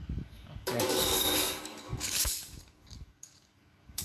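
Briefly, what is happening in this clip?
A pair of steel F-clamps with wooden handles being handled, giving irregular metal-on-metal clinks and knocks.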